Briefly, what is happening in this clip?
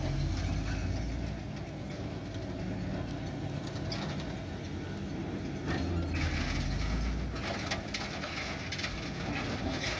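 Mann steam wagon running and driving slowly over gravel, its steam engine and gearing clanking.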